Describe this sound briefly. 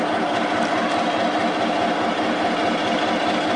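EMD 12-567C twelve-cylinder two-stroke diesel engine of a 1956 NOHAB-EMD locomotive idling steadily, with an even, unchanging beat.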